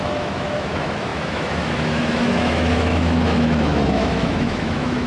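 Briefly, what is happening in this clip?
A small hatchback car drives past on a wet road.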